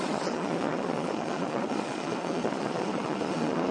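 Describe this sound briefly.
Steady road and wind noise from a moving vehicle, an even rushing sound without change.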